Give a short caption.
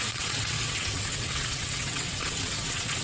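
Lamb cutlets frying in a cast-iron skillet: a steady sizzling hiss scattered with many small crackling pops.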